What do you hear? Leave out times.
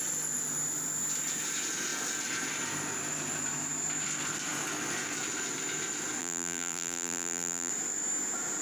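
Stainless-steel cashew grinding machine with a hopper running steadily while cashew nuts are fed through it, giving a constant high whine over a steady low hum.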